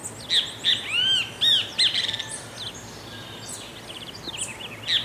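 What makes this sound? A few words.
great kiskadee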